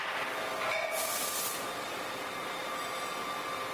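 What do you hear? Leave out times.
Power forging hammer striking a red-hot workpiece in its dies.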